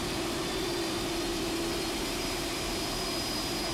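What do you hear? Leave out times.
The four General Electric CF6-80C2B5F turbofans of a Boeing 747-400 freighter running at taxi thrust as the jet taxis past: loud, steady jet noise with a held whining tone.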